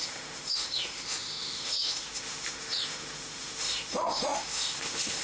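Tibetan mastiff puppies playing: short, high falling squeaks and yelps about once a second, and two short barks about four seconds in.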